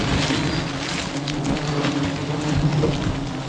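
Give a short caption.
A swarm of honeybees humming steadily around an open comb, with the crackle and rustle of a plastic bag pressed and handled against the comb.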